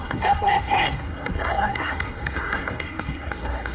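Spectators shouting encouragement to cross-country runners, with the runners' footsteps on a grass trail.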